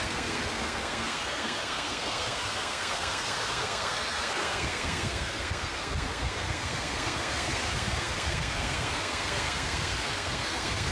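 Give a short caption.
Small waves washing onto a sandy shore in a steady hiss of surf.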